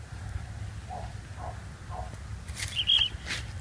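Wind rumble on the microphone, with a short shrill note about three seconds in, set between two brief rushing sounds.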